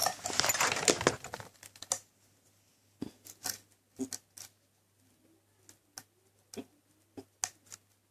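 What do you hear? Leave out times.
Lock-picking sounds from an ASSA seven-pin lock: a steel pick scraping and clicking against the pins, with light tension from a pry-bar tension tool. Scattered small metallic clicks run throughout.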